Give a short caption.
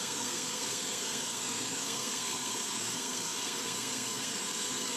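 Electric HVLP paint sprayer running: its floor turbine unit blows air through the hose and spray gun with a steady hiss and a faint even whine.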